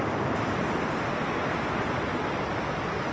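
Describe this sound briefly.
Ocean surf breaking on the beach.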